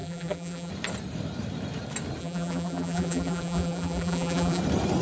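Steel wheels of a horse-drawn narrow-gauge railway car rumbling along the rails, with a few sharp clicks, growing louder as the car passes close by.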